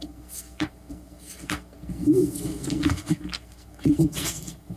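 Tarot cards handled on a cloth-covered table: two sharp card clicks as cards are drawn from the fanned spread, then cards sliding and soft thumps as they are gathered and set down.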